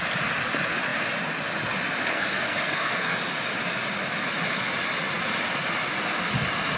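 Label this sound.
background noise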